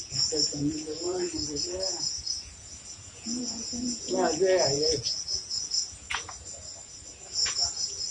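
Insects chirring in a steady, high, pulsing trill that drops out briefly a couple of times. A voice speaks briefly twice underneath, the loudest moments, about half a second in and around the middle, with a couple of faint clicks later.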